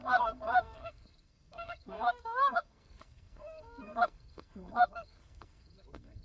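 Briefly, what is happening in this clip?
Goose honks and clucks in three or four bursts of quick calls that rise and fall in pitch, with short gaps between bursts.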